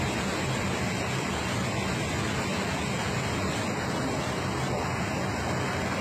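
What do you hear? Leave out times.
Steady rushing noise.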